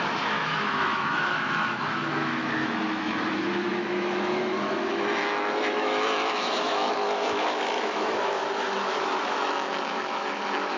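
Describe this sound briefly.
Pavement late model stock car's V8 engine running at racing speed around an oval. Its pitch rises and falls several times as it accelerates down the straights and lifts for the turns.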